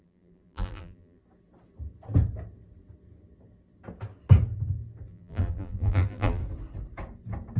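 Panasonic NN-SN67K microwave oven being lifted and slid into a wooden cabinet opening: a string of knocks and bumps with some scraping as its case meets the cabinet. The loudest knock comes about four seconds in, followed by a quick cluster of bumps as it is pushed home.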